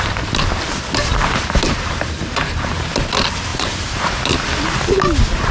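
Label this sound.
footsteps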